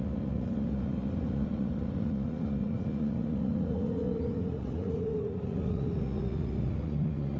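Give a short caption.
Inside a LiAZ-5292.67 compressed-natural-gas city bus under way: engine and drivetrain running with a steady rumble and whine.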